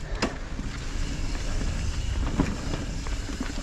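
Mountain bike descending fast on a pine-needle-covered dirt trail: wind rushing over the microphone and tyres rolling on dirt, with scattered clicks and rattles from the bike over bumps and one sharper knock about half a second in.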